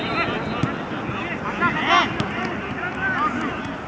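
Several voices of football players and onlookers calling and shouting, overlapping one another, with one louder shout about two seconds in.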